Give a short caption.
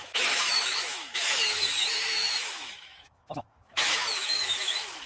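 Angle grinder cutting into metal under a pickup's rear axle in about four bursts. In each burst the motor's pitch sinks as the disc bites in, and it winds down in the short pauses between cuts.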